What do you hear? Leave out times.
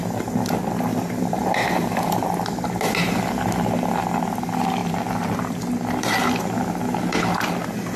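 Beans bubbling in an aluminium pressure-cooker pot on a gas burner, with a metal spoon knocking sharply against the pot several times.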